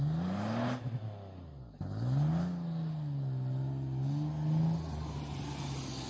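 Toyota FJ Cruiser's 4.0-litre V6 revved hard twice while the truck pushes through deep snow: the engine note climbs sharply, drops back, then rises again and holds high, wavering, for a few seconds before easing off.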